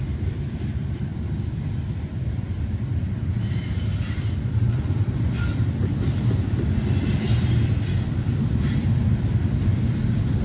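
Double-stack intermodal freight train rolling past at close range, with a steady low rumble of steel wheels on rail. From about a third of the way in, high-pitched wheel squeal comes and goes, clearest about two thirds of the way through.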